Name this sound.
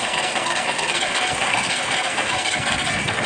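car engine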